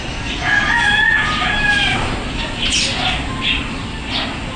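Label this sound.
rooster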